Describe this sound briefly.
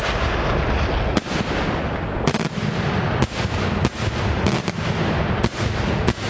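Daytime aerial fireworks.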